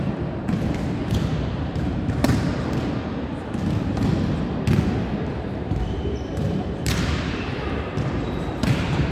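Several volleyballs being passed, hit and bouncing on the court floor: irregular sharp slaps and thuds that echo around a large sports hall, over players' chatter.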